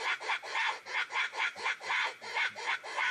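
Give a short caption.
Calls of a wild sow in heat.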